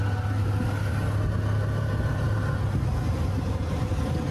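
Auto-rickshaw engine running while the rickshaw is driven, heard from inside its open passenger cabin as a loud, steady low drone. A fainter higher whine over it fades out about three seconds in.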